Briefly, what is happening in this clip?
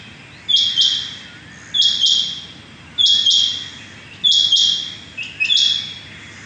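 Rain quail calling.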